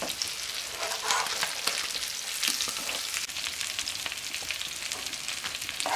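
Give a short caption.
Hot frying oil sizzling around pan-fried small bluefish and horse mackerel, with frequent short clinks and scrapes of a metal utensil against the pan and a steel tray as the fish are moved.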